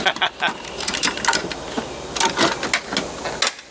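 Steel military ammo can being handled while a deck of cards is put in and the lid shut. A string of sharp metallic clicks and clanks ends in the loudest snap near the end, as the lid and latch close.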